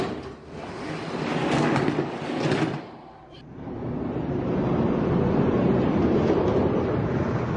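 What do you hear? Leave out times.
Die-cast Spin Master monster trucks rolling down orange plastic track.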